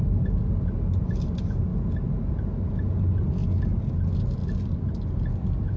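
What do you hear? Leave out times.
Car interior.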